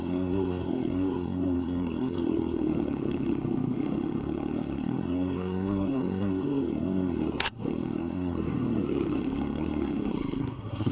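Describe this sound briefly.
Single-cylinder engine of an MRF 140 RC pit bike running on a dirt trail, its pitch rising and falling as the throttle opens and closes.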